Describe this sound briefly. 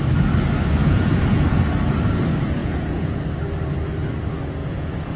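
Sea waves breaking and washing over a rocky shore.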